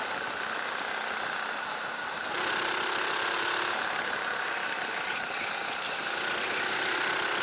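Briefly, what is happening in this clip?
Kart engine running hard and close to the microphone, its note rising and falling as the throttle is opened and lifted through the laps.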